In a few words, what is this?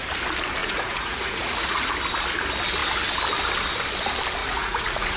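hiss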